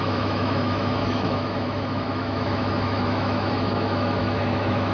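Metal lathe running steadily, its cutting tool in the bore of an aluminium truck brake pedal valve body, re-cutting the leaking valve seat. A constant hum with a higher steady whine over it, which stops abruptly right at the end.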